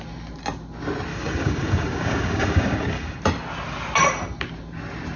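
Glass soup bowls and plates knocking and clinking as they are set down and shifted on a counter, a few sharp clinks with the loudest about four seconds in, and soft handling noise between them.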